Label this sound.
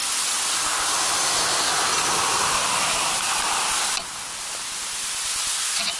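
background hiss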